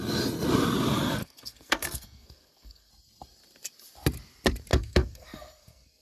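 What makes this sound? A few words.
roofing torch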